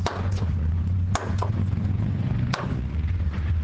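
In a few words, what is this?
wood chopping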